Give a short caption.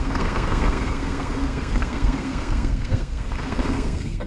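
Wind rushing over the camera microphone and mountain-bike tyres rolling over a loose gravel-and-dirt trail at speed, as a steady rough noise with a few brief lulls.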